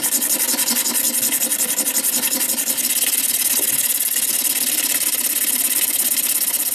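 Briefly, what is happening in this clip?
Stainless steel nut ring rubbed quickly back and forth on a sheet of sandpaper laid flat: a steady, rapid scraping that starts suddenly.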